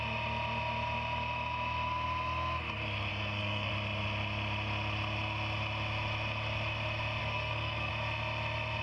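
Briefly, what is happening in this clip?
Yamaha MT-09 three-cylinder engine running as the motorcycle cruises along.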